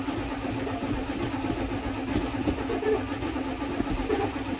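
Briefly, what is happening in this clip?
A 1981 Dodge Ram D250's 318 V8 being cranked over by its starter on the key in one long, unbroken stretch. This is a sign that the new carburetor's float bowl is still being filled by the fuel pump and the engine has not yet caught.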